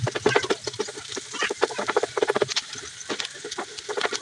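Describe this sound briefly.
Chopped onion and garlic frying in oil in a nonstick pan: irregular crackles and pops.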